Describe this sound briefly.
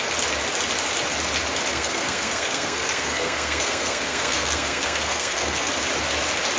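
Steady heavy rain falling on a garden and wet paving, with many close drops ticking against the constant hiss.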